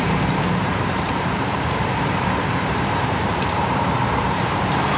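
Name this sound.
background noise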